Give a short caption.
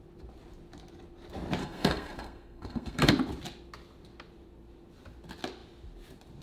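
Handling noises: irregular clicks, taps and short rustles, a few louder than the rest, over a faint steady hum.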